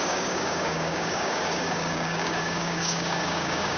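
Tank moving along a gravel track, its engine running with a steady low hum under dense mechanical noise.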